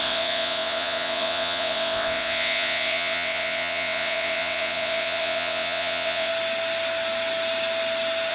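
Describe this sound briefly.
Scattered small clicks and taps of handling.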